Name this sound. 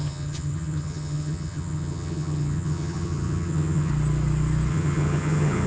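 engine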